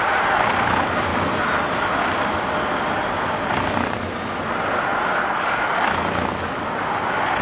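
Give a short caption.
A field of electric Mini Cooper SE-based race cars cornering and accelerating together, heard as a steady electric-motor whine over tyre noise rather than a combustion engine note.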